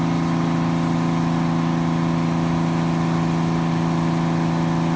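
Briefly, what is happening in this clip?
1974 Grove TMS300 truck crane's engine running steadily at idle, a constant hum.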